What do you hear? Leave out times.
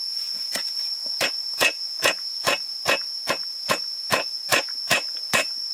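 Pestle pounding garlic, red chilies and sugar in a mortar.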